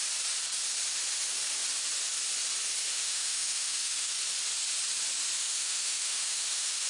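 Air hissing steadily from a touch-up spray gun as it lays a dry coat of epoxy primer, the air turned up so there is more air than paint. There is a momentary dip about half a second in.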